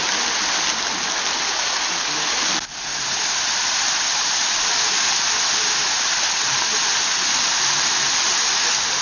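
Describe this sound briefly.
Fountain water splashing, a steady rushing noise.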